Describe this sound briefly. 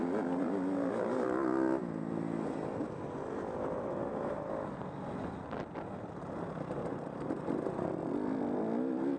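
Off-road dirt bike engine running hard under throttle, its pitch repeatedly rising and falling.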